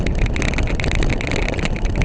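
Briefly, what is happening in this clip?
Mountain bike rattling hard over rough ground, with wind on the microphone and the bike and camera shaking.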